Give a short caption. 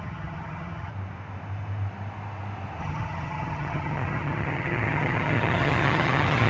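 Road traffic passing under a concrete highway overpass: a steady wash of tyre and engine noise.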